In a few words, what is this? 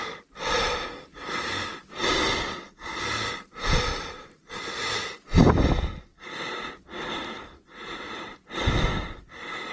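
breathing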